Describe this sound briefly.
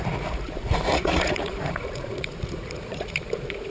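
Muffled underwater sound heard through a submerged GoPro's waterproof housing.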